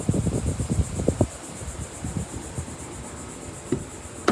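Insects chirring outdoors in a steady, high, evenly pulsing drone. Low rustling and knocks come in the first second and a half, and a single sharp click comes near the end.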